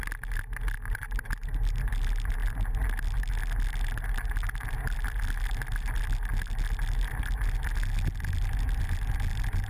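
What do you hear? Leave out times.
Bicycle riding over a gravel road, heard through a bike-mounted action camera: a loud, steady low rumble of wind and road vibration.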